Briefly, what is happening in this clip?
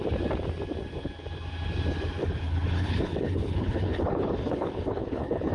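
Motor grader's diesel engine running with a steady low drone as the machine works along a dirt track, its blade scraping and pushing soil.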